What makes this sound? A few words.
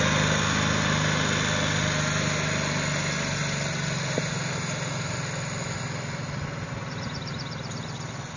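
utility vehicle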